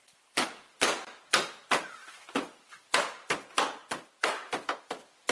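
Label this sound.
trim panel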